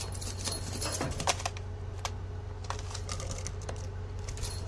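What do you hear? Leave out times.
Pet European starling in a wire cage.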